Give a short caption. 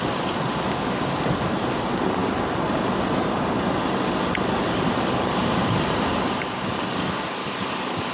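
A vehicle engine idling steadily under outdoor noise, with a couple of sharp clicks.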